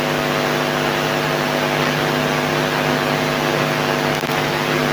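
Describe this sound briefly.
Steady low electrical mains hum with a buzz of overtones from the mixer and amplifier audio chain.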